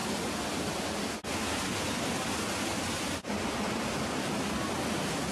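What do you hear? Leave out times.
Waterfall pouring and splashing onto rocks close by: a loud, steady rush of falling water, broken by a few very short dips in level.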